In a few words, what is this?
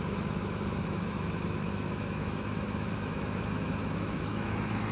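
bus engine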